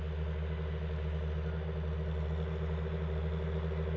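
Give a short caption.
John Deere 8530 tractor's six-cylinder diesel engine working steadily under load as it pulls a seven-furrow plough through the soil.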